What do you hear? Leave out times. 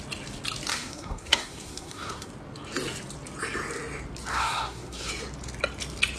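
Wet chewing and biting of gelatinous braised pork-skin rolls, with short sticky smacks and squelches at irregular intervals.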